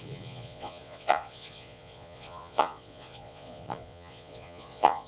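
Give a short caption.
A spatula stirring and scraping a thick, crumbly ground lentil paste in ghee around a stainless steel kadai.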